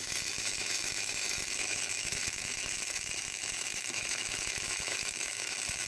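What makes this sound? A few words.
drill and welder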